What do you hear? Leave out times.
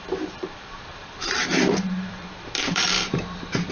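Metal rifle parts and tools clinking and scraping as they are handled and set down on a workbench, in a few short separate bursts.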